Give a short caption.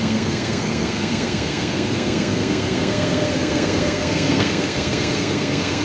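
ER9M electric multiple unit running past, with wheels rumbling and clattering on the rails and a traction-motor whine that climbs steadily in pitch as the train picks up speed.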